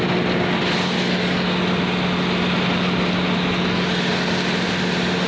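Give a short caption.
Claas Dominator 108 combine harvester running steadily while harvesting maize with a six-row corn header: diesel engine and threshing machinery with a constant hum.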